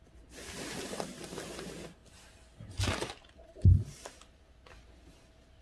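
Sheet of calligraphy paper being slid along the desk: a soft rustle lasting over a second, then a shorter rustle and a single sharp low knock about four seconds in.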